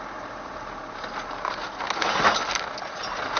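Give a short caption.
Steady running drone of a vehicle's engine and tyres heard from inside the cab while driving, broken by a few louder, irregular spells of noise.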